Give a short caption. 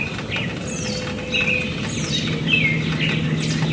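Woodland songbirds singing and calling, several overlapping.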